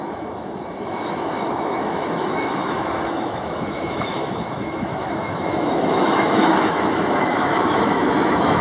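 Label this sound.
jet airliner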